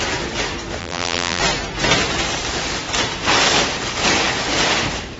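Clear plastic bag crinkling and rustling in irregular bursts as the clothes in it are handled and pushed into a duffel bag, going quieter near the end.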